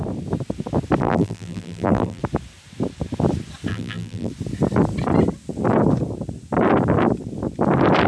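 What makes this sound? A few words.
wind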